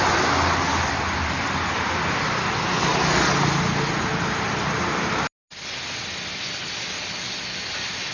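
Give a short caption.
Road traffic beside a busy street, with a low engine rumble swelling and fading as a heavy vehicle passes.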